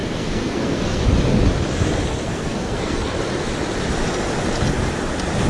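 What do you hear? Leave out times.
Wind buffeting the microphone over sea surf washing against rocks, a steady, even rush of noise.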